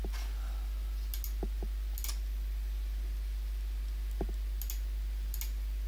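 A computer mouse clicking now and then, about eight short clicks, some in quick pairs, over a steady low electrical hum.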